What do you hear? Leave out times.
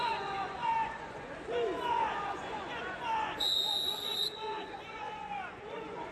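Arena crowd of spectators and coaches shouting at once, many overlapping voices with no let-up.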